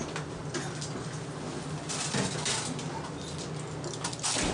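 A few light knocks and clatters of kitchen things being handled, over a low steady hum. The clearest knocks come about two and a half seconds in and again near the end.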